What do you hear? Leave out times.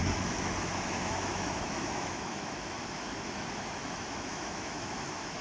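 Steady rush of turbulent floodwater pouring out below the Chao Phraya Dam's sluice gates, which are releasing a large flow.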